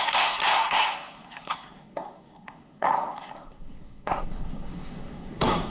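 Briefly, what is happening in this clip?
Chef's knife chopping carrots into coins on a cutting board.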